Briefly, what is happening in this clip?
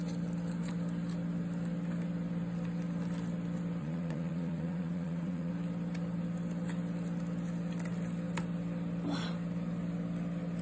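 Steady low machine hum at an unchanging pitch.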